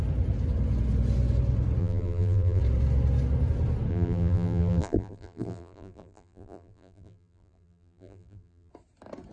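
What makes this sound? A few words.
plastic packaging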